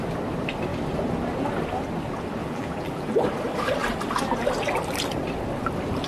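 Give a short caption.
Calm seawater lapping and trickling among rocks at the shoreline: a faint, steady wash.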